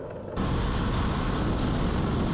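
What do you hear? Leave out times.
Wind buffeting the microphone.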